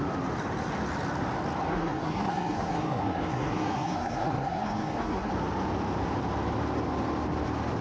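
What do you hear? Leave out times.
Go-kart engine racing at full throttle, its pitch dropping and climbing again several times as the kart brakes into corners and accelerates out of them.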